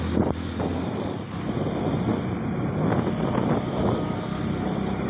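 A moving vehicle's engine, tyres and wind heard from on board as a steady, even running noise, with a low hum strongest in the first second.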